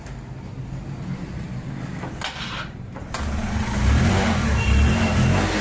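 Honda Dream Yuga's single-cylinder engine being started: cranking noise with a few clicks, then the engine catches about three and a half seconds in and runs, getting louder. It starts now that a broken wire in the wiring harness has been rejoined.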